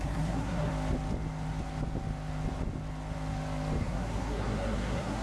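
Macgregor 26X's outboard motor running steadily at cruising speed, an even engine tone that holds without change.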